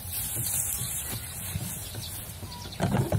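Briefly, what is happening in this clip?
Hay rustling as it is stuffed into a homemade chipboard hay press, with knocks from the press's wooden box and lever.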